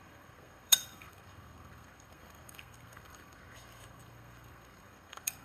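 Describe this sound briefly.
Metal spoon and fork clinking against a glass bowl of instant noodles: a few sharp clinks.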